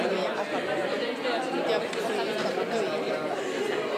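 Crowd chatter: many people talking at once, their overlapping voices forming a steady babble as a standing crowd mingles in a room.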